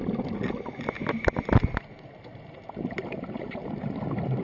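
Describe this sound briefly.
Scuba diver breathing through a regulator, heard through an underwater camera housing.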